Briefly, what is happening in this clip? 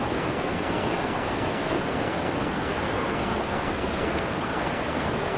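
Rushing water from the falls and stream below a reservoir dam: a steady, even rush with no breaks.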